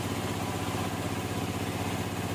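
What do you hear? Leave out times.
Band sawmill's power unit running steadily, an even mechanical hum with no change in speed or load.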